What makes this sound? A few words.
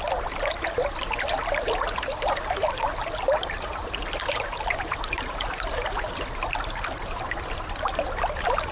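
aquarium water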